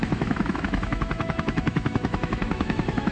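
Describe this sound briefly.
Helicopter main rotor blades chopping steadily in flight, a fast, even train of pulses.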